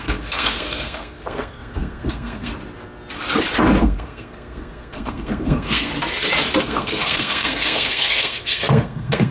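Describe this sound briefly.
Eastern red cedar boards being handled.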